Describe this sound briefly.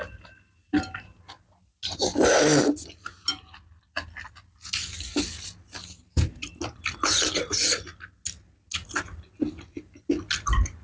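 Close-up eating sounds of a person eating black noodles.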